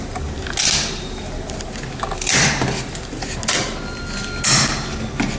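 A 3D-printed plastic doorbell housing handled and pressed onto a door frame: a handful of light clicks and short scrapes, a second or so apart.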